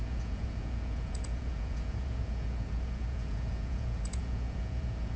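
A steady low hum with a few faint computer mouse clicks: two quick double clicks, about a second in and again about four seconds in, placing anchor points for a lasso selection.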